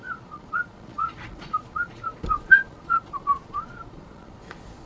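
A person whistling a tune in short, quick notes, with a few light knocks from boxes being handled.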